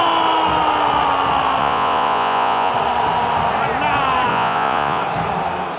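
Football TV commentator's drawn-out goal cry: one long held note slowly falling in pitch, then a second held cry starting about four seconds in, over stadium crowd noise.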